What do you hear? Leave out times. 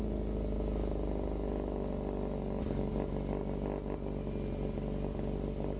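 Subaru WRX STI's modified turbocharged flat-four idling just after a cold start, heard through its Cobb cat-back exhaust and custom V-band downpipe and crossover pipework.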